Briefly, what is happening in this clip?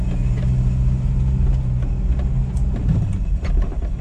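Cabin sound of a 1995 Toyota Land Cruiser KZJ78's 3.0 turbo-diesel 1KZ-TE engine pulling at low speed over a rough track, its note rising and falling with the throttle, with scattered knocks and clicks.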